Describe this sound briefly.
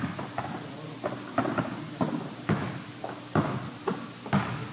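A basketball dribbled on a hard indoor court.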